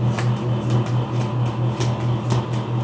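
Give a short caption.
Tarot cards being shuffled by hand: a quiet, irregular stream of soft card clicks and snaps, over a steady low hum.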